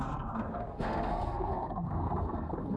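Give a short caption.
Muffled underwater noise recorded through a camera's waterproof housing.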